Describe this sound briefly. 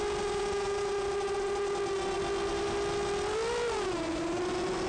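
FPV quadcopter's four Emax 2208 2000 KV brushless motors spinning 6-inch HQ 6045 props.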